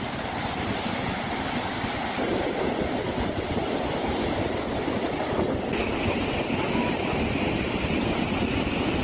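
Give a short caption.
Floodwater rushing steadily over a stepped concrete weir, a loud continuous noise whose tone shifts slightly a few times.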